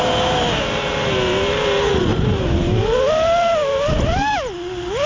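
Six-cell FPV quadcopter's motors and props whining, the pitch rising and falling with the throttle. The pitch dips sharply near the end as the throttle is backed off, with gusts of wind noise on the onboard camera's microphone.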